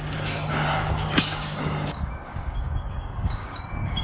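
Outdoor background with a low rumble of wind on the microphone and a low steady hum through the first half. A single sharp click comes about a third of the way in, and faint thin ringing tones, like wind chimes, sound in the second half.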